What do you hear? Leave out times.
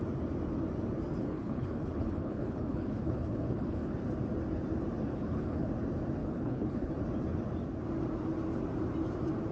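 Airliner cabin noise: a steady low rush of engine and airflow with a constant hum, and a couple of faint clicks.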